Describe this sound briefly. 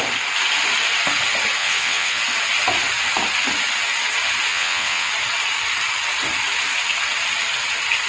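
Marinated chicken leg pieces frying in hot mustard oil in a frying pan: a steady sizzling hiss.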